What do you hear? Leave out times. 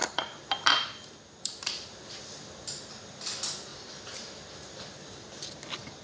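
Kitchen clatter.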